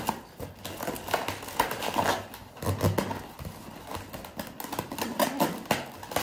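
Hands handling inflated clear latex balloons while tucking a small plastic light unit in among them: irregular rubbing and handling noise with many scattered short clicks.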